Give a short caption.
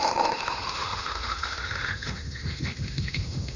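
Bottled tea poured from a plastic bottle into a glass, the pouring sound rising steadily in pitch as the glass fills.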